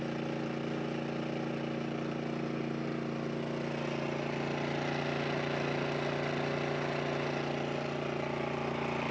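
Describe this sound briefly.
Portable petrol generator running steadily in eco mode while powering an electric hotplate.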